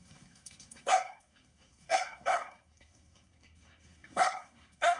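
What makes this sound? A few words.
dog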